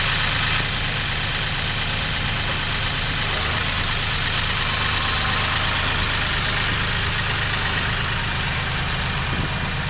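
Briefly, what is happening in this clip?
Compact tractor engine idling steadily.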